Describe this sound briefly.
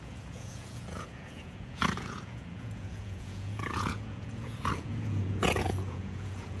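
Dogs play-wrestling, with growls and about half a dozen short, sharp sounds from their mouths as they tussle.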